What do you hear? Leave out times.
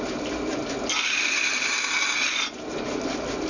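Deba knife blade being ground against a large spinning wet grinding wheel, a loud rasping scrape of steel on stone.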